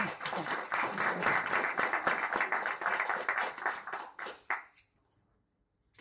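Small audience applauding for about five seconds, then dying away, followed by a single short knock about a second later.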